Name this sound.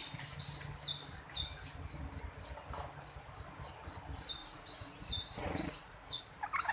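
bulbul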